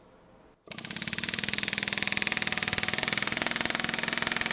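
Ingersoll Rand 119MAX .401-shank air hammer firing a rapid, even string of blows into a steel test fixture. It starts about a second in, builds over the first second as the trigger is feathered in, then runs steadily and stops near the end.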